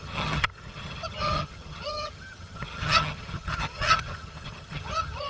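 Geese honking: a series of short calls, each rising in pitch, coming thicker and louder toward the end.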